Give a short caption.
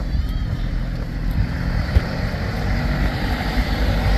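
A road vehicle driving past.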